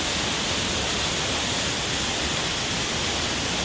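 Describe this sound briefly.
Pailón del Diablo waterfall pouring into its plunge pool.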